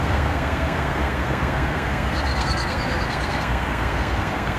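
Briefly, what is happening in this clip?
Steady low rumble of aircraft engines running across the airfield.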